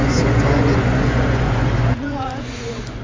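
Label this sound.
car engine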